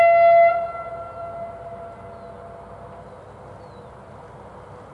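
Diesel locomotive horn (class 203 / V100) sounding one steady, high single-pitched blast that stops under a second in and dies away over about two seconds, leaving faint steady background noise.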